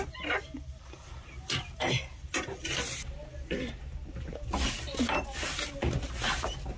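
Scattered sharp clicks and knocks at irregular intervals: metal kettles and pots being handled on a wood-fired hearth.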